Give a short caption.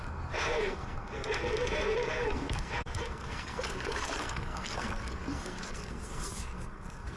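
A hooked Murray cod splashing at the water's surface as it is reeled in to the side of a boat.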